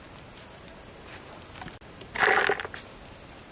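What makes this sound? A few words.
chopping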